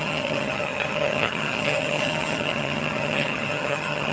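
JCB 3DX backhoe loader's diesel engine running under load as the backhoe arm digs into an earth bank, with a steady high whine held over the engine's rumble and a few faint knocks.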